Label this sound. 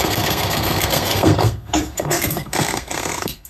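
sewing machine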